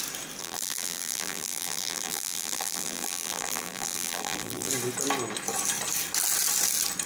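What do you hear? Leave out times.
Meat grinder crushing ice cream cones.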